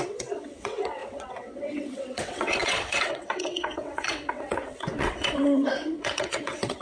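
Plastic toy figures and Duplo bricks knocking and clattering against a wooden tabletop, a scattered series of sharp clicks and taps.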